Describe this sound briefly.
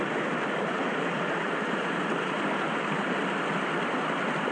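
A shallow rocky mountain stream rushing steadily over rocks.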